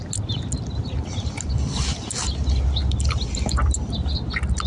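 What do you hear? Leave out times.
Small dog chewing food, faint irregular clicks and smacks of her teeth and mouth.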